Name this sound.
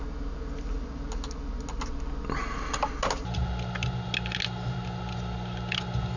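computer keyboard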